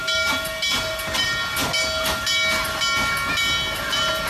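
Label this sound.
steam locomotive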